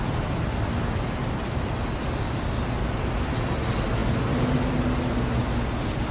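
Steady low rumble and hiss of distant road traffic, an even ambient background without distinct events.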